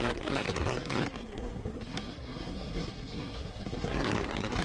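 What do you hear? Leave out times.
Wind buffeting the microphone of a helmet-mounted camera during a fast powder-skiing descent.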